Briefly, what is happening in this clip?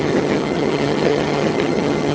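JR 251 series electric train passing through the station at speed: a steady rumble and rattle of wheels on rail.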